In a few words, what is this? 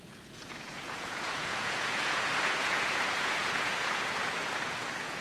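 crowd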